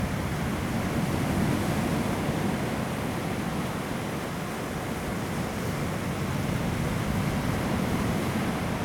Donghe Township, Taitung County - Sound of the waves
Sound of the waves, Very hot weather
Zoom H2n MS+ XY
Taitung County, Taiwan, 6 September 2014